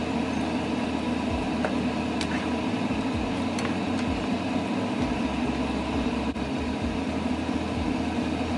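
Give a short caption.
Steady mechanical hum of a fan running.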